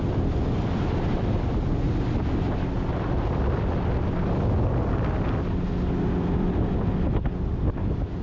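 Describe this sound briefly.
Boat under way at speed: wind buffeting the microphone and water rushing past the hull, over the motor's low steady drone.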